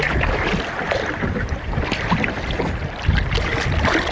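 Water splashing and lapping at the side of a small boat as a hooked kahawai thrashes at the surface beside a landing net: many small irregular splashes over a low wash, with a sharper splash or knock near the end.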